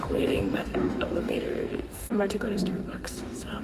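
A girl's voice speaking in a hushed, whispered tone, quiet and close to the microphone; only speech.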